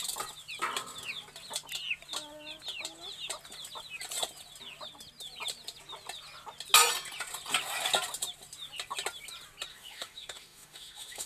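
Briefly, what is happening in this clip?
Stainless steel bowls and plates clinking and scraping as they are scrubbed and stacked by hand.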